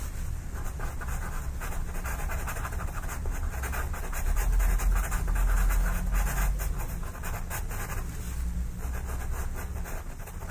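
Black pastel pencil shading on textured pastel paper: a dense run of rapid, short rasping strokes, with a low rumble about four and a half seconds in.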